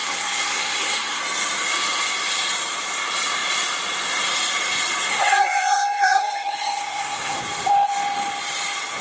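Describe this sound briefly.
GWR steam locomotive standing with steam blowing off: a steady loud hiss with a ringing edge.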